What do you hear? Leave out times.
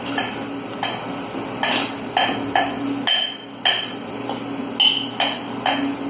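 Glass mixing bowl being tapped and knocked over a blender jar to shake flour out.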